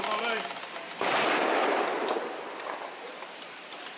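A single loud blank gunshot about a second in, fading away over about a second. It follows a brief shout and a fast rattle of smaller reports.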